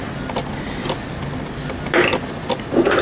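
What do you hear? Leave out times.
Scattered light clicks and taps of small parts being handled: the battery pack, its wires and the open plastic clipper housing knocked and shifted while the pack is held to the board for soldering.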